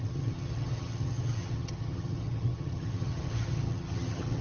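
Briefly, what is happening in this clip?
A steady low hum.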